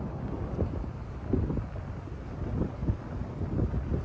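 Wind buffeting the microphone of a handheld camera: a gusty, low rumble that rises and falls unevenly.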